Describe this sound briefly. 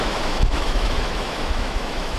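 Sea surf breaking and washing over a rocky shore: a steady rush of foaming water.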